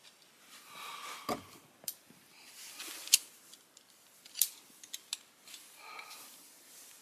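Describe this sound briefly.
Metal climbing hardware, a rope brake device and carabiners, clicking and clacking as it is handled and clipped: scattered sharp clicks with soft rustling between them.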